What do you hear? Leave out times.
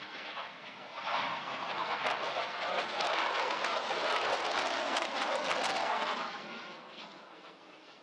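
MiG-29 fighter's twin RD-33 turbofans roaring in a fly-past. The jet roar swells to a crackling peak.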